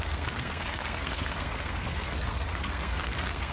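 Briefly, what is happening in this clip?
Rain pattering steadily on the tipi tent's fabric, many small drop ticks over an even hiss, with a steady low rumble underneath.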